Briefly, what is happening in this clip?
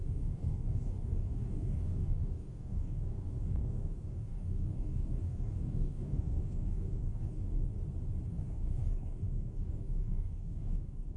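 Jet airliner takeoff heard inside the cabin: a steady, loud low rumble of the engines and the roll down the runway.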